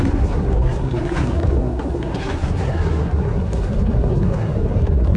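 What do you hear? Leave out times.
Water sloshing and swishing around rubber waders as a person wades slowly along a riverbank through shin-to-knee-deep water, with scattered small splashes from the steps.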